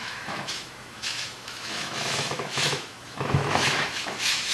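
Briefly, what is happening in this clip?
Rubbing and rustling noise in uneven bursts.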